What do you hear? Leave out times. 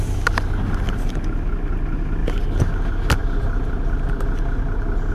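Diesel engine of a Mercedes-Benz Citaro city bus running while the bus stands still, heard from behind at the engine end, with scattered sharp clicks.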